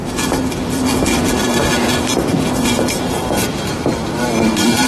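A wasp buzzing in a steady, faint low drone, caught under a drinking glass, with a few light ticks and taps scattered over it.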